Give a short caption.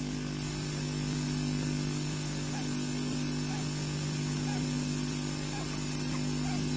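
Steady electrical hum from the nest camera's audio feed, unchanging throughout, with faint short rising notes now and then.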